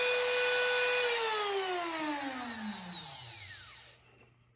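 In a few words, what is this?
router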